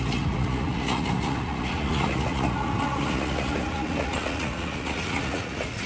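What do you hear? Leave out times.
A passenger train rolling past, its wheels clattering steadily over the rail joints.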